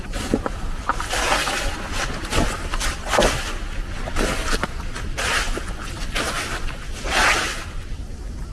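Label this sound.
footsteps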